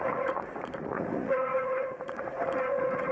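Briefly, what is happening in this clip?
Mountain bike rolling fast down a rocky dirt trail, the tyres rumbling over gravel.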